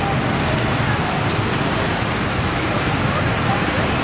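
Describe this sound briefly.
Heavy rain falling steadily, a dense hiss with scattered drop ticks.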